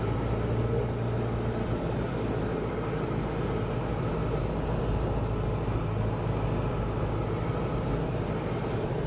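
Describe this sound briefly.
The propeller and four-cylinder Lycoming O-320 engine of a 1980 Cessna 172N run steadily, heard from inside the cockpit as a loud, even drone.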